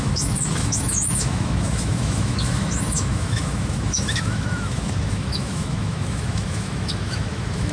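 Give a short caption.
Scattered short, high-pitched animal chirps and squeaks.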